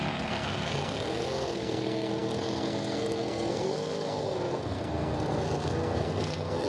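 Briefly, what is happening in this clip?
Two drag-racing cars launching side by side at full throttle and accelerating away down the strip.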